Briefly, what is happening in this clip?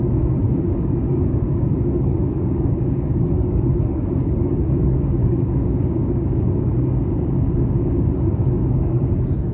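Jet airliner's turbofan engines running, heard inside the cabin as a loud, steady low drone.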